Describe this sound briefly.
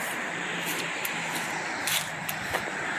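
Steady outdoor background noise.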